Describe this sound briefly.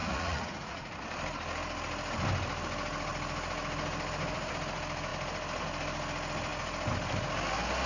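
Iveco Acco side-loading garbage truck running steadily while its automated arm lifts and tips wheelie bins, with occasional clanks and hisses.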